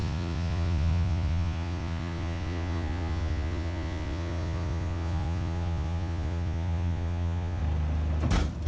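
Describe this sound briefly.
Bobcat 463 compact skid-steer loader's diesel engine running steadily.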